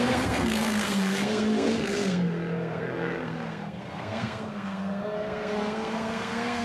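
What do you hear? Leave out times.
Turbocharged four-cylinder rally cars, a Lancia Delta Integrale and a Toyota Celica GT-Four, driven flat out on a stage. The engines are revving high, with the engine note dipping briefly a few times and climbing again.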